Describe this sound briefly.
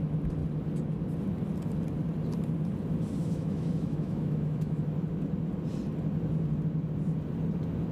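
Cabin noise of an Airbus A320-200 taxiing: a steady low drone from the idling jet engines and the rolling airframe, with a strong low hum.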